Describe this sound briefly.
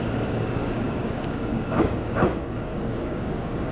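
Kintetsu electric train moving through the station with a steady low hum.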